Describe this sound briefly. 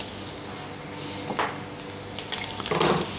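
Floured turkey cutlet sizzling faintly in a frying pan with a little olive oil over a brisk gas flame.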